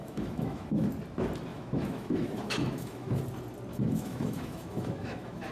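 Footsteps going down a staircase: a run of thudding steps, about two a second.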